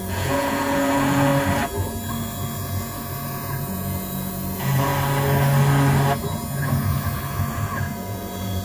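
CNC machine's stepper motors whining as the axes move, in steady tones that switch pitch every second or two as the moves change speed and direction, with stretches of hiss during some moves.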